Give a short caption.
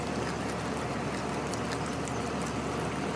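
Steady, water-like hiss of light rain, with a few faint clicks as a pitbull puppy gnaws at a piece of raw chicken.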